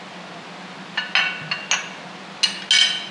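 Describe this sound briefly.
Metal spoon clinking and tapping against ceramic bowls and a plate: scattered light clinks, one with a short ring.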